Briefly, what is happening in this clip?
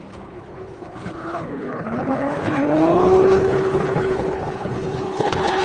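Drift cars sliding sideways under power, engines at high revs and tyres squealing.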